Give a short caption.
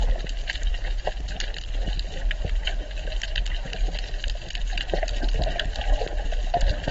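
Water heard by a camera under the surface: muffled sloshing and gurgling.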